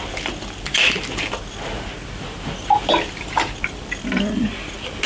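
Bottle of banana juice being opened and poured into the cocktail mix: a sharp click about half a second in, a few lighter knocks of bottle and cap, and a soft pouring trickle between them.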